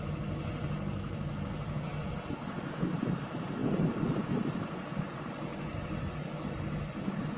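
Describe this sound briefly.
Kobelco SK200 excavator's diesel engine running steadily at idle.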